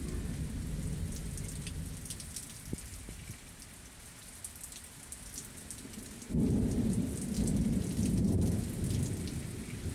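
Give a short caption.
Thunder in a steady rain.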